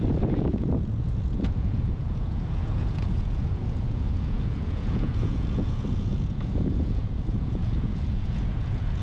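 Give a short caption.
Wind buffeting the microphone of a bicycle-mounted action camera while riding, a steady low rumble mixed with tyre and road noise.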